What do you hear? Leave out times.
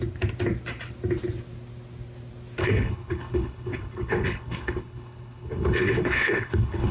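Small RC model parts being handled and fitted by hand: scattered clicks, knocks and rubbing.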